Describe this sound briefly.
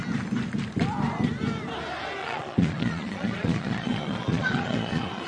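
Live pitch-side sound of a football match.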